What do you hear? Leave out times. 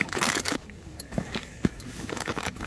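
Nylon backpack fabric and a compressed sleeping bag rustling and crinkling as gear is crammed into the pack by hand.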